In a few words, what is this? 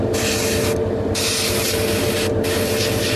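airbrush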